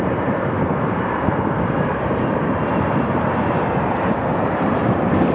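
Embraer E175 regional jet on final approach with its landing gear down, its two turbofan engines running at a steady, even rumble.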